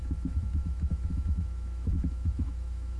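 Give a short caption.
Computer keyboard being typed on, heard as irregular low thuds at typing pace over a steady electrical hum.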